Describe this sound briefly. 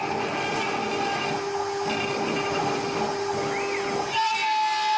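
CNC router spindle whining steadily as a tapered engraving bit carves MDF, with hissing cutting noise beneath the whine.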